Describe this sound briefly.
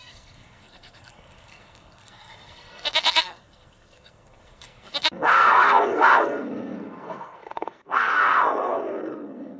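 Farm animal calls in succession.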